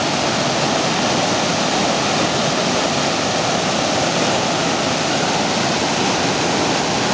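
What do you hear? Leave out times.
Steady rush of water pouring over a low concrete dam spillway into the pool below.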